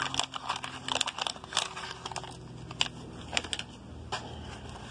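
Plastic wrapper of a baseball card rack pack crinkling and tearing as it is pulled open by hand, a quick run of crackles that dies down after about three and a half seconds into quieter handling of the cards.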